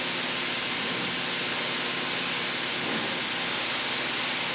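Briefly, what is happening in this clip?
Rug-washing equipment running with a steady rushing hiss.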